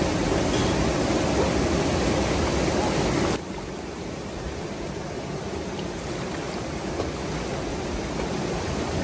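Fast river water rushing over rocks, a steady noise that drops suddenly to a lower level about three and a half seconds in.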